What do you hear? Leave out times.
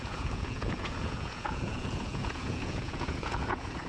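Mountain bike riding fast down a dirt forest trail: wind rushing over the camera microphone, tyres rolling over dirt and leaves, and the bike rattling and knocking over bumps.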